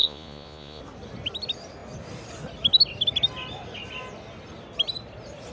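Caged finch chirping in four short clusters of quick, high notes a second or more apart, the loudest about halfway through.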